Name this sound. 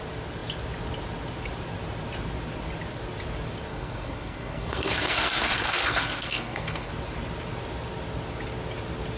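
ink bottle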